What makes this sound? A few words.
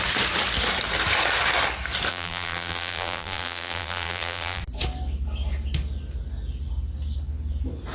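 aluminium foil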